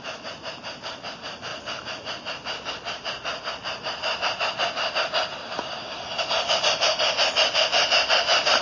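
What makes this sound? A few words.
model locomotive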